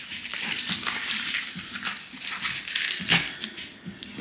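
Packaging rustling and crinkling as foil bubble mailers and envelopes are handled, with a few light taps.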